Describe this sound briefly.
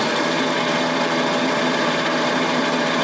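Martin surface planer (jointer) starting up with no wood being fed.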